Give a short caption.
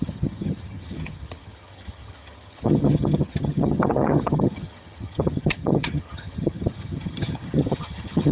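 Hands working a BMW E46's plastic air filter housing lid and filter: rattling, scraping and clicking of hard plastic in repeated bursts with short pauses. The lid will not seat because the filter is not sitting level in the box.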